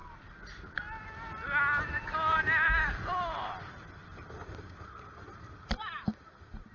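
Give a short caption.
Amusement-park ride running, with a steady low rumble of the ride and wind on the microphone.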